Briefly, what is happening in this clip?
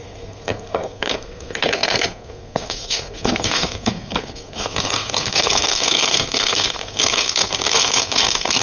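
Foil snack bag being crinkled and torn open.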